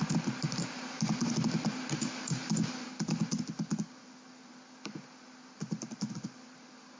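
Computer keyboard typing, quick runs of keystrokes for about four and a half seconds, then a few short scattered groups of keystrokes.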